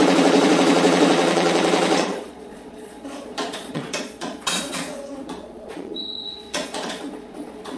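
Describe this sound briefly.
Barudan commercial embroidery machine stitching a logo on a cap, a loud, steady high-speed hum.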